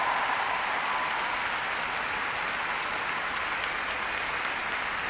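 A large crowd applauding steadily. The applause swells just before the start and then holds at an even level.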